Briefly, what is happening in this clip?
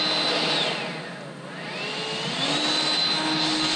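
Cordless battery-powered leaf blower running with a steady hum and a high whine as it blows across brick paving.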